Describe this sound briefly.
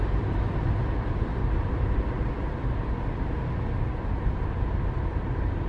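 Steady low rumble with faint steady hum tones above it.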